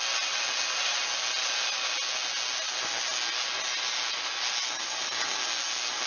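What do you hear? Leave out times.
Spark-gap Tesla coil running.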